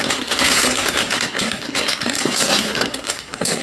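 Runes and small charms clicking and rattling against each other inside a cloth drawstring rune bag as a hand rummages through them to draw one, with the rustle of the fabric. The clicks come quickly and unevenly, many per second.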